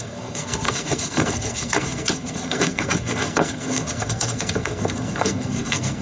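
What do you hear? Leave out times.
Hands working on a Singer portable sewing machine.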